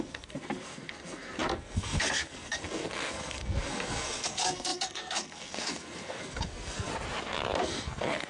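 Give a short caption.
Spanner working a nut and bolt loose on a steel frame: irregular metal clicks, clinks and scrapes, with rustling of gloves and clothing.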